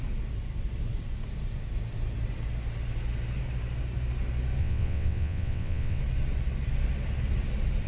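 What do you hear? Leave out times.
A car driving on a rain-soaked highway, heard from inside the cabin: a steady low drone of engine and road noise, with a hiss of tyres on the wet road that swells and fades.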